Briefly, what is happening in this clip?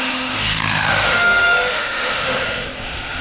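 Electric 700-size RC helicopter (Goblin Kraken 700) flying aerobatics: a steady whine from the motor and rotor, with several loud passes where the pitch swoops sharply.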